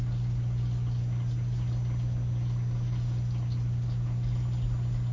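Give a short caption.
A steady low hum, with faint scratching of an alcohol marker's felt tip over paper as a rose is coloured and blended.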